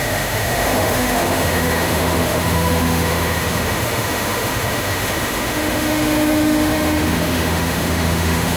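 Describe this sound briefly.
Hand-twisted spice grinder turned over a pan.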